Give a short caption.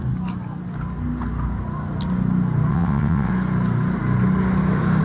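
A man chewing a mouthful of sate with his mouth closed, with small mouth clicks.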